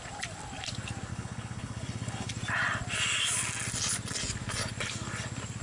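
Close mouth sounds of eating roasted chicken: sharp clicks and smacks, with a longer wet sucking noise about three seconds in as meat is drawn off a bone. A steady low hum runs underneath.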